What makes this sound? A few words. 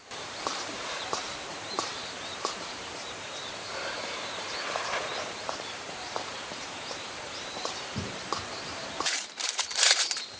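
wrapper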